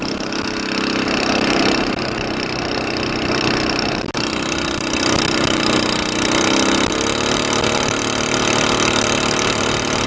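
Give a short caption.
Small single-cylinder four-stroke Honda-clone engine on a longtail mud motor, running under way through an SPS aftermarket exhaust header.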